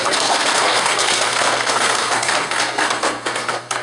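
A small gathering of people applauding, with steady clapping that tapers off near the end.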